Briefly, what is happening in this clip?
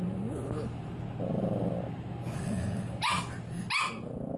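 Cavalier King Charles Spaniel puppy growling from inside her wire crate.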